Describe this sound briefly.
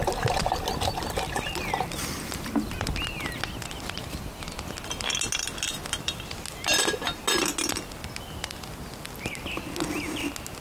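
Liquid poured from a leather bottle into a small cast-iron pot hanging over a wood fire.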